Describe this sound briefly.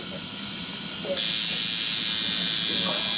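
Electric tattoo machine buzzing steadily as it needles the skin of a wrist.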